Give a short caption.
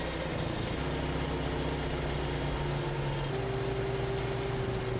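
2017 Rokon Ranger two-wheel-drive motorcycle's small single-cylinder engine running under way, its note stepping in pitch a few times.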